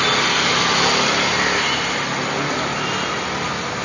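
Steady hum of road traffic, with no sharp or separate sounds standing out.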